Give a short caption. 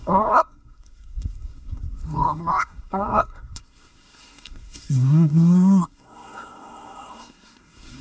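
Canada goose-style honks and clucks: scattered single honks, a long low moan.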